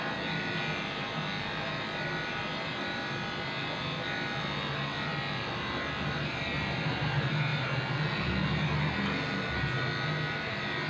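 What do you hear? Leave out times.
Electric dog grooming clippers switched on and running with a steady hum while shaving down a Shih Tzu's coat.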